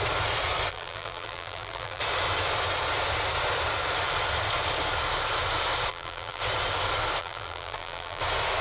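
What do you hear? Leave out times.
Vehicle driving along a rough dirt road, heard from inside the cab: a steady drone of engine, tyre and road noise.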